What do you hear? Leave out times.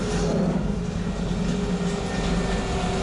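Interior running noise of an Alstom Citadis 302 tram in motion: a steady rumble of wheels on rail and traction equipment.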